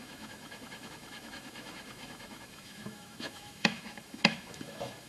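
Fine-tip pen scratching across paper in quick short strokes while drawing. Then come two sharp clicks about half a second apart and a few lighter ticks.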